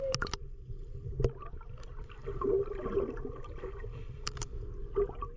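Muffled sloshing and gurgling of shallow seawater heard by a camera held just under the surface, over a low rumble, with several sharp clicks.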